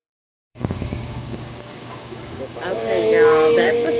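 Dead silence, then about three-quarters of a second in, restaurant room noise starts, with background chatter and a few light knocks like dishes. Near the end, voices come in, one of them holding a long note.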